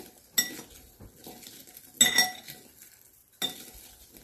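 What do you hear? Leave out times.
Metal spoon clinking against a glass bowl while stirring fried wheat pinwheels in hot sauce: about half a dozen separate clinks, each with a short ring.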